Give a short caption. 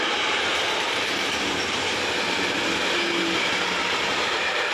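Container freight train passing close by, hauled by a Metrans class 386 Siemens Vectron electric locomotive.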